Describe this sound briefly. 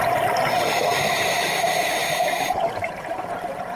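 Scuba diver's regulator breathing heard underwater.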